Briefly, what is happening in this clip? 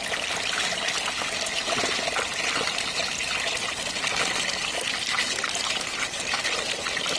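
Water trickling steadily.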